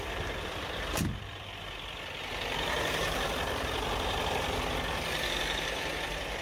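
Engine on a water tank truck running steadily, with a single thump about a second in.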